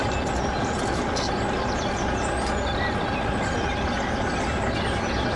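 A machine running steadily, with a faint whine held at a constant pitch.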